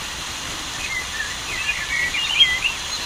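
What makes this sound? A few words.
bird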